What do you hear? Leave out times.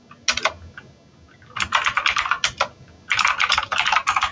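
Typing on a computer keyboard.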